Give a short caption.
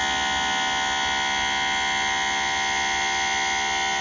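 Steady electrical hum from a La Pavoni Professional lever espresso machine with a PID temperature controller, made of several steady tones.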